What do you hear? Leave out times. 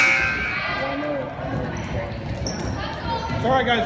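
A basketball bouncing on a hardwood gym floor during play, with voices calling out in a large echoing gym.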